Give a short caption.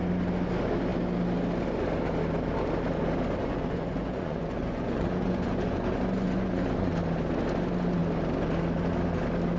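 A Craftsman YT3000 riding mower's 21 hp Briggs & Stratton engine running steadily under load as the tractor drives and mows tall grass.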